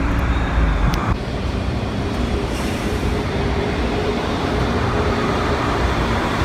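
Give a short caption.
Single-deck buses running and manoeuvring, a steady low engine rumble.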